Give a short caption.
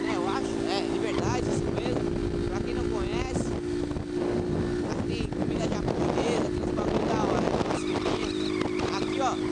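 Honda motorcycle engine running at a steady speed while riding in traffic, with wind rushing over the microphone.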